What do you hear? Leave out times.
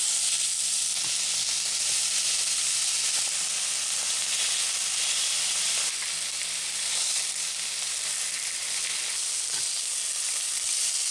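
Pork belly slices sizzling in a hot nonstick frying pan.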